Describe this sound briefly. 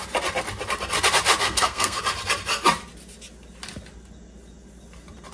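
Knife cutting through a toasted bagel sandwich on a wooden cutting board.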